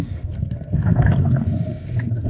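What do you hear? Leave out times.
Underwater diver's breathing through a regulator.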